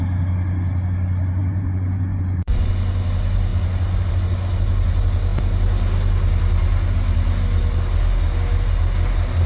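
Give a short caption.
Steady low hum of an Avanti West Coast Class 390 Pendolino electric train.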